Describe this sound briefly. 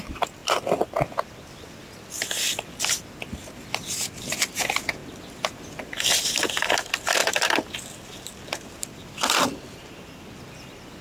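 Hands digging, scraping and patting loose garden soil around seedlings.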